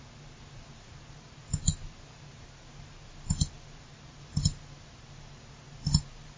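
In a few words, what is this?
computer mouse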